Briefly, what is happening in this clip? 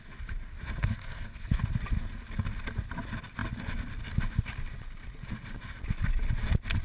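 Mountain bike riding fast downhill over rough dirt trail: wind buffeting the microphone and the uneven rumble and rattle of the tyres and bike, with a few sharp knocks from bumps along the way.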